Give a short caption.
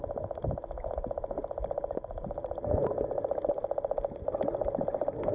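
Muffled underwater sound picked up by a submerged camera: a steady hum of moving water with bubbling and gurgling, faint crackling, and low bumps now and then.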